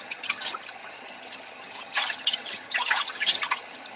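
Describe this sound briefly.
Water splashing and dripping in irregular clusters as hands work skeins of salmon roe in a bowl of water, rubbing the eggs loose from the membrane.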